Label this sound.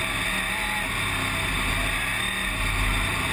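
race car engine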